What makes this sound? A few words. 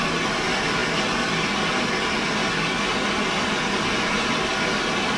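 steam locomotive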